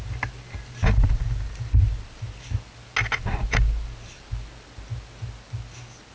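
Handling noise from hands turning a stainless steel tube mod fitted with a rebuildable atomizer: low thumps and rubbing, loudest about one and a half seconds in. A quick run of light metal clicks follows at about three seconds in.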